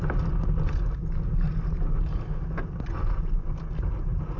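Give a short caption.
Strong wind buffeting the microphone in a steady low rumble, with water splashing and slapping against a small boat in short irregular bursts.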